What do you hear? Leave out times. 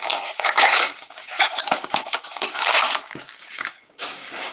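Foil trading-card pack being torn open and crinkled by hand, in two long stretches of crackling.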